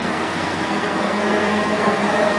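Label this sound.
car engine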